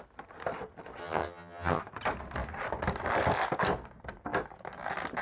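Clear plastic packaging tray crackling and crinkling as a boxed action figure is worked out of it: a run of sharp clicks and snaps, thickest about two and a half to three and a half seconds in.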